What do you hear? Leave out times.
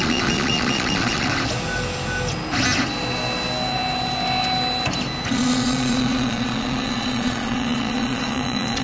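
A 3D printer running a print.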